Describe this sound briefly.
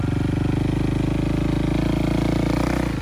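Dirt bike fitted with a snow-bike track kit, its engine idling steadily.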